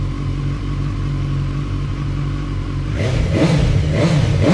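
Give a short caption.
BMW S1000XR's 999 cc inline-four engine catching and settling into a steady idle.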